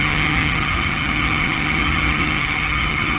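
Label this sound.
dirt bike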